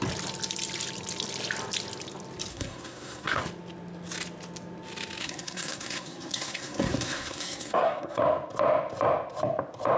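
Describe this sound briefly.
Kitchen knife chopping carrots and potato on a wooden cutting board.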